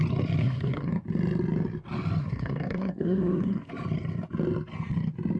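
Big cat growling and roaring, used as the jaguar's voice: a run of rough, low calls, each under a second long, with brief breaks between.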